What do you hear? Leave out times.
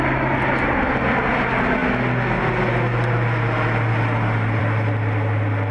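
Airbus A400M Atlas's four turboprop engines at take-off power, with a deep, steady propeller drone.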